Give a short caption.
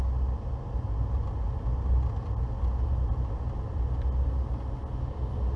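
Steady low rumble of a 2015 Volvo 670 semi truck's diesel engine and tyres on the road, heard from inside the cab while cruising.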